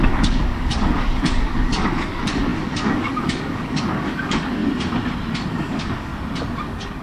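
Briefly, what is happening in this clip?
GWR pannier tank steam locomotive and autocoach passing at low speed.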